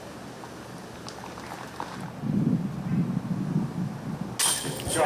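A hushed gallery at a disc golf putt, with a faint low murmur about halfway through. Near the end a sudden sharp metallic hit, the disc striking the basket's chains, and the crowd starts to cheer as the birdie putt goes in.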